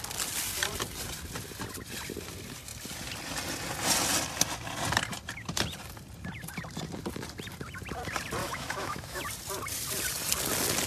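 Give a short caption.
Japanese quail calling softly in a cage, over rustling and scratching in dry leaf litter that comes and goes.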